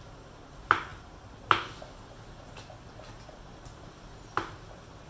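Chef's knife blade knocking on a cutting board as it cuts through firm tofu: five sharp knocks, two close pairs with a pause of about three seconds between them.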